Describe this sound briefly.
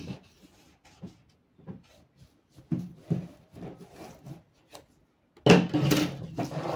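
Felt-tip marker scraping along brown pattern paper and a plastic set square sliding and rubbing on the paper, in short, faint strokes.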